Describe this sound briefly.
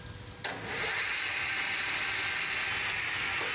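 A few sharp clunks at the lathe's controls.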